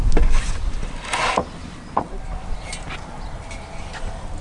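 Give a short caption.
Scattered knocks and clinks of cookware being handled: a steel wok lifted onto a round metal fire stove and tongs working in its firebox.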